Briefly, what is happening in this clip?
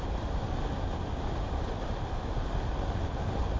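Steady rumble of a car driving along: tyre and road noise with the engine underneath, unbroken throughout.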